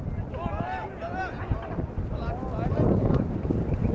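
Wind rumbling on the microphone, with voices calling out across a soccer pitch during play.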